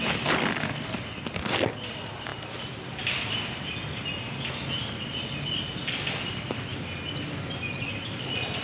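Outdoor background noise with faint short chirps, likely small birds, and a loud sharp knock about one and a half seconds in.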